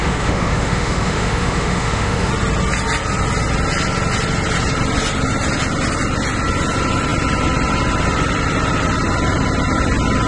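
Steady, loud noise of an engine running, with a faint steady whine, under the rush of a fire hose's water jet on a burning van.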